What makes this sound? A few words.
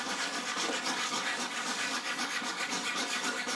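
scratch card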